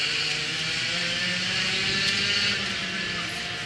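Go-kart engine idling steadily, a low hum with a slightly wavering pitch and a hiss above it.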